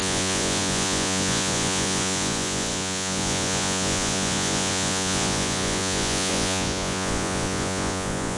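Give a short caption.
Loud, steady rush of white water pouring over a concrete weir.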